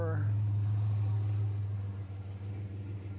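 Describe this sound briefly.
Chevrolet pickup truck's engine idling steadily, a low even hum throughout.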